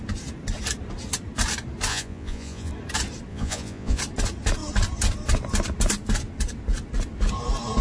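Paintbrush scratching and dabbing sealer onto an air-dry clay piece resting on aluminium foil: quick, irregular scratchy strokes, several a second.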